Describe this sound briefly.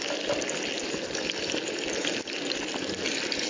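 Beef steak sizzling in a hot cast-iron skillet: a steady hiss dense with small crackling pops.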